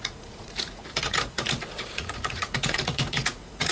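Computer keyboard typing: a run of quick, soft keystrokes, sparse at first and coming thick and fast from about a second in, as a stock name is typed into a search box.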